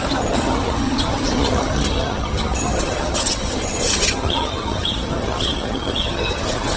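Indistinct voices and busy market background, with scattered short clicks and crackles from glass phone-screen panels and protective plastic film being handled.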